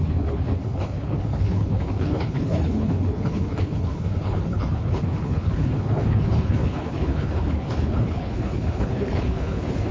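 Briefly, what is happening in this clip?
Kerr Stuart Wren 0-4-0 saddle tank steam locomotive running along the track.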